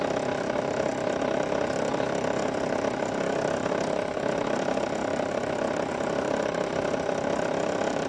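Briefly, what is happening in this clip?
Precision Matthews PM-25MV benchtop milling machine running steadily while a fly cutter surfaces a metal workpiece.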